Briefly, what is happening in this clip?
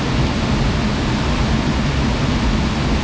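The 10-metre Sgwd-yr-Eira waterfall pouring steadily, heard from behind its curtain of falling water: a loud, even rush of water that never breaks.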